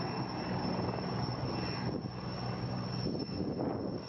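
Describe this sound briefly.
Sikorsky S-64E Air-Crane heavy-lift helicopter flying overhead: a steady, loud rotor beat with a high, steady turbine whine over it.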